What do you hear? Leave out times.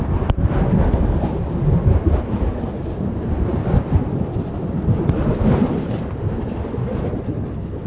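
Wind buffeting the microphone, a steady rumbling rush, with a few sharp knocks and clacks from crab tongs and a cooler as a blue crab is dropped in.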